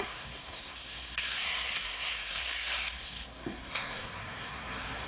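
Laser marking machine engraving a part number into an aluminium water pump housing: a buzzing, warbling whine lasting about two seconds, with a few clicks before and after it.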